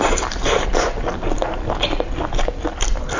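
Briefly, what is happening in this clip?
A person biting and chewing crispy deep-fried food: a dense run of crunches and crackles, irregular and quick.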